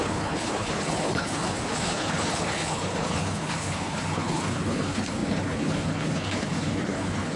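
Metro train standing at an underground platform with its doors open: a steady low hum and rumble from the train, with a few faint clicks.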